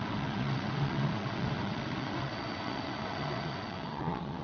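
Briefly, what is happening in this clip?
Dyson Ball Animal Multifloor upright vacuum cleaner running at full suction through its hose and wand, a loud steady motor whine.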